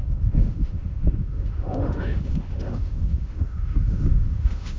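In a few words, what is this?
wind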